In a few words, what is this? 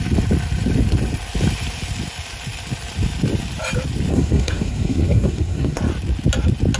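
frying food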